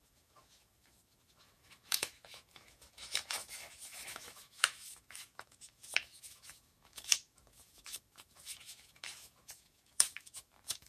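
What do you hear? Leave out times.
A sheet of paper being folded and creased by hand into a paper boat: irregular crisp crackles and rustles as the paper is pressed, bent and pulled open into shape.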